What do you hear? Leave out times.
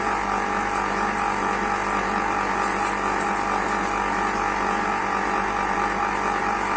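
Electric lever-arm citrus press motor spinning its reamer cone while a lemon half is held pressed down under the arm.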